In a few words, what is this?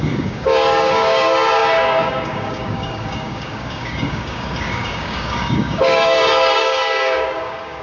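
train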